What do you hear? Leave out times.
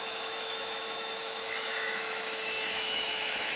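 Table saw running: the motor winds up to speed and runs with a steady hum.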